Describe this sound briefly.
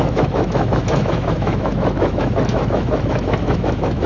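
Screencore XL jaw crusher running and crushing brick and stone demolition rubble: a steady machine hum under continuous clatter and knocking of rock in the jaws.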